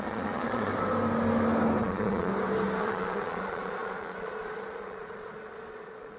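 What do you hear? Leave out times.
Stadler Regio-Shuttle RS1 diesel railcar passing by.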